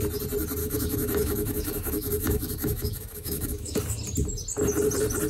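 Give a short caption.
Coloured pencil scratching on paper in faint, irregular strokes, colouring in a drawing.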